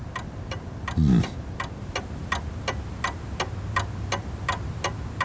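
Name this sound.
clock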